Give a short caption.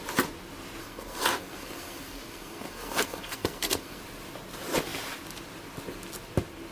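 Shoes scuffing and tapping on a hard entryway floor as they are put on and stepped into, with clothing rustling in between.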